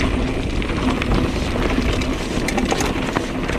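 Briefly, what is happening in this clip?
Mountain bike riding down a rough gravel trail: wind rushing over the action camera's microphone, with tyres crunching on the stones and the bike rattling in many quick clicks.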